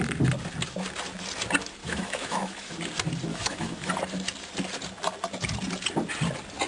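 Horse eating bran mash out of a rubber feed pan: many small wet smacks and clicks of lips and muzzle working at the pan.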